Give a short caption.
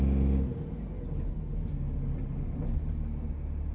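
Cummins ISCe 8.3-litre diesel of a Dennis Trident 2 bus with a blowing exhaust, heard from inside the bus. It idles steadily.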